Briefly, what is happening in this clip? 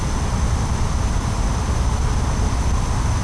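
Steady outdoor background: a low rumble with hiss, and a steady high-pitched trill of insects.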